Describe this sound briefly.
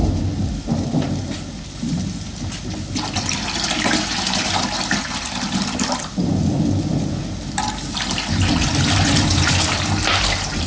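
Distant artillery fire heard as a low, ongoing rumble.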